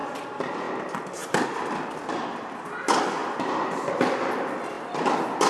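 A tennis rally: a ball struck by rackets, about five sharp pops roughly a second and a half apart, each ringing briefly in a large indoor tennis hall.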